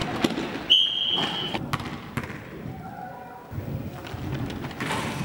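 A referee's whistle gives one short blast about a second in, lasting under a second, over the thuds of a basketball bouncing and players' shoes on the hall floor.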